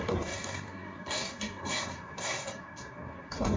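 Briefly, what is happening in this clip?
Metal ceiling light fixture knocking, clicking and scraping against its mounting bracket and screws as it is pushed and worked into place with a screwdriver. The clicks and knocks come irregularly.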